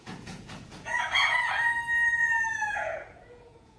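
A rooster crowing at night: a quick flurry of about five wing flaps, then one long crow that falls slightly in pitch as it ends.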